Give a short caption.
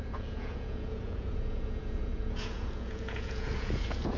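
Bus engine idling with a steady drone.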